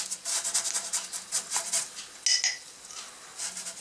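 A bristle brush scrubbing walnut water stain onto raw wood in quick, faint strokes, then about two and a half seconds in a sharp double clink as the brush knocks against the rim of the glass stain jar.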